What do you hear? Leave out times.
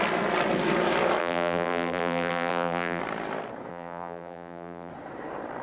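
Mi-24P attack helicopter flying past.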